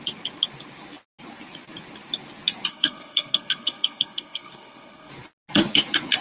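Typing on a computer keyboard: short runs of light key clicks, about five a second, in three bursts with pauses between, the last burst near the end the loudest.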